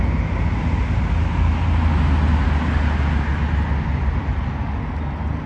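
Steady low rumbling background noise, a little louder about one and a half to two and a half seconds in and easing off near the end.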